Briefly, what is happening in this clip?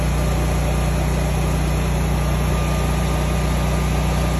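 Generac Guardian 22 kW home standby generator's V-twin engine running steadily, just started automatically because the utility power has been switched off.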